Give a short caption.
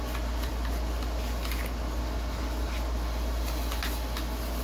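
Scattered light clicks and taps of paper and cardboard packaging being handled.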